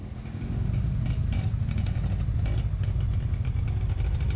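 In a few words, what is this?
motorcycle engine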